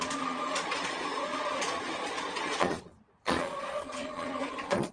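Power Wheels ride-on toy's electric drive motors and gearboxes spinning the raised rear wheels on a Ryobi power-tool battery, run in two bursts: about three seconds, a brief stop, then about two seconds more. A steady whine with a rattle, which the owner likens to a rock inside.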